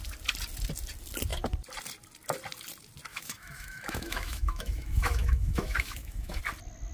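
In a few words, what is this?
chicken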